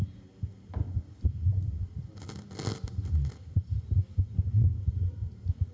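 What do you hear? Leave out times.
Handling noise from a wired handheld microphone as it is passed and held: irregular low thumps.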